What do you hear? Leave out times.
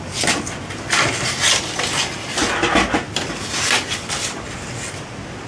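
Paper template rustling in short bursts as it is handled on and pulled off a model steam engine's boiler, with a few light clicks from the handling.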